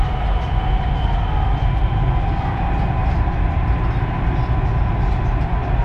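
Dubai Metro train running, heard from inside the car: a steady rumble with a faint steady whine over it.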